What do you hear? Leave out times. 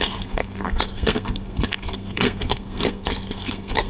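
Close-miked crunching and chewing of crispy fried chicken.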